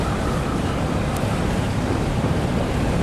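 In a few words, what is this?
wind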